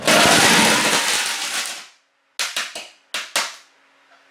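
A loud blast as lighters explode inside a running microwave oven, then a rush of noise that fades over about two seconds. About two and a half seconds in come five sharp cracks in quick succession.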